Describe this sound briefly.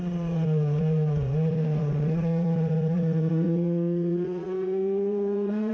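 Puch Cobra 50cc air-cooled piston-port two-stroke engine revving hard under racing load, heard from on board.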